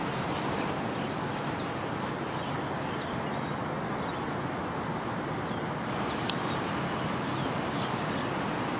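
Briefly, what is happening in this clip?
Steady outdoor ambience.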